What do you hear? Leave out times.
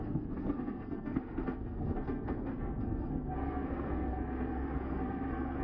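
Race car engines at high revs heard from inside the cockpit, the note rising and falling through the gears, first a Porsche race car on a circuit and later a rally car.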